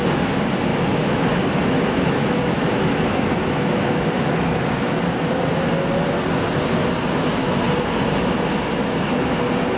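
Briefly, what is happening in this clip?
Diesel multiple unit standing at the platform with its engine idling: a steady, even hum that neither rises nor falls.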